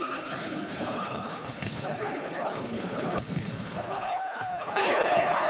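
Futsal game sound in an indoor sports hall: players' voices calling, shoes squeaking on the court, and a few sharp ball strikes.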